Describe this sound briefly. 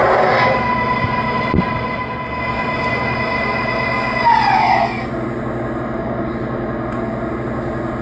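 MTH R-142A O-gauge model subway train running.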